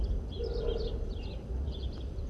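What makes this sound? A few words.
bird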